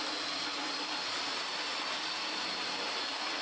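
Small electric motor of a 00 gauge model locomotive running on the layout: a steady whir with a thin high whine.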